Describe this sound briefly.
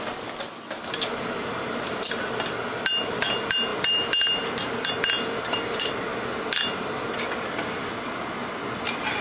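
A blacksmith's hand hammer strikes red-hot steel on an anvil while forging a pitchfork tine, and the anvil rings on the blows.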